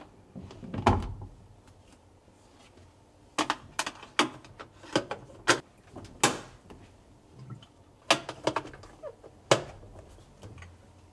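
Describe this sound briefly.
Sharp clicks and knocks from hard bathroom fittings being handled and set down during cleaning.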